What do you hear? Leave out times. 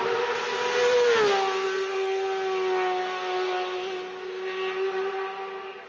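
Hillclimb prototype race cars passing one after another at full throttle. Their engines rev high.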